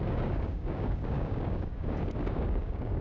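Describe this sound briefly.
Loud wind buffeting on a GoPro's microphone during a fast mountain-bike descent on a dirt trail, with frequent short knocks and rattles from the bike and tyres hitting bumps.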